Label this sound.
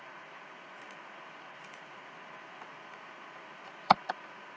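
click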